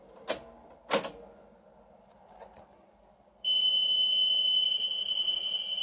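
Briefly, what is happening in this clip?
Two short mechanical clunks from the Sanyo Betamax VCR's controls as the alignment tape is started.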